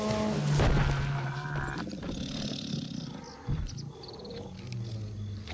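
Deep animal roars and growls, loudest about half a second in, with a weaker growl again near the end.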